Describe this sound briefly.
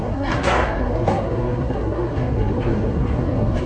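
Steady low mechanical rumble of a flight line.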